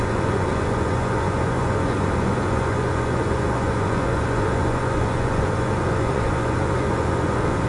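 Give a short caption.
A steady low hum over a faint even hiss, unchanging throughout, with no other events.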